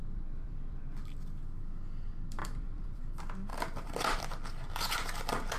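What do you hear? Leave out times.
Card packaging being torn open and rustled by hand, in bursts of tearing and crinkling with sharp clicks.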